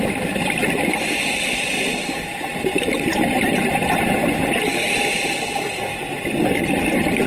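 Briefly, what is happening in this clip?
Scuba regulator breathing heard underwater.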